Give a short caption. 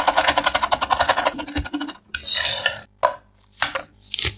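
Close-up sounds of dark chocolate bars being unwrapped and handled on a wooden cutting board.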